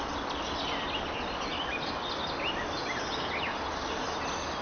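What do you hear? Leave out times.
Male common kingfisher giving short, high alarm calls again and again over a steady background hiss.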